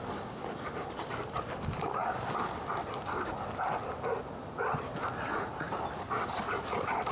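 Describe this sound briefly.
Greyhound making short calls while it plays.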